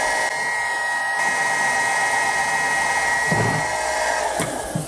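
Milling machine spindle, driven by a 600 W three-phase brushless motor, running with a steady high whine while a center drill spots a hole in brass. Near the end the motor winds down and stops quickly.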